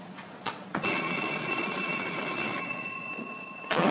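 A 1940s desk telephone bell rings once, long and steady, for about three seconds, fading slightly as it goes. A sharp knock comes at the very end.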